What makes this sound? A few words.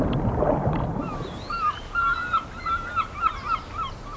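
pool water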